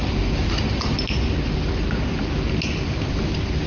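A few sharp, light clicks and ticks of a hex key and small handlebar parts being handled while a throttle is clamped onto an e-bike handlebar, the loudest about a second in and near three seconds in, over a steady low background hum.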